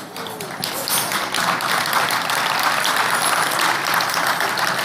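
Audience applauding faintly, a dense patter of many claps starting about a second in.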